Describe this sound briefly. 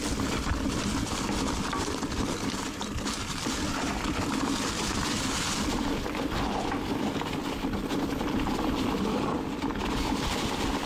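Mountain bike rolling down a forest trail covered in dry leaves and stones: tyres crunching over the leaves, the bike rattling with short knocks over bumps, and a steady low hum underneath.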